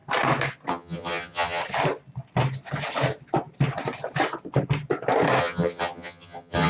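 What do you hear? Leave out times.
Packaging of a 2018-19 Upper Deck SP Authentic hockey card box crinkling and tearing as the box is opened and its foil packs are pulled out and handled, with an irregular run of crackles and a few light thunks.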